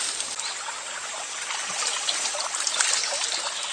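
Water trickling steadily in a small stream of fresh drinking water.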